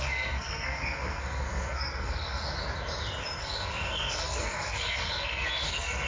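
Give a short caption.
Wild birds singing, a scatter of many short chirping notes throughout, over a steady low rumble of outdoor background noise.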